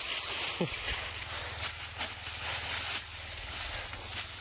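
Footsteps crunching and rustling through dry fallen bamboo leaves, irregular crackles over a steady hiss.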